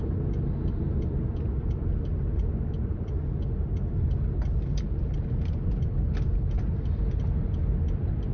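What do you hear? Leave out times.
Car interior road and engine drone from driving on a wet road.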